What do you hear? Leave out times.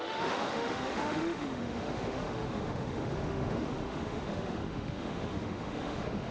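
Honda CBR600F3 sport bike's inline-four engine revving up through the gears in a string of rising sweeps.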